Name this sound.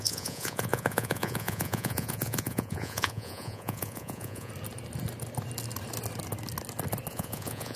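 seam roller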